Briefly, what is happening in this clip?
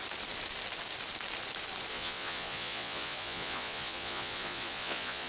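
Steady rain falling through a forest canopy: an even hiss with scattered small ticks of drops landing.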